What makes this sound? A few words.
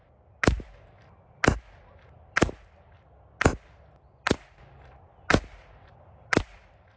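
rifle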